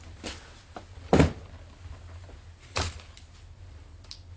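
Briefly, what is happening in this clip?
Gear being packed into a fabric backpack: rustling, scraping and handling noises.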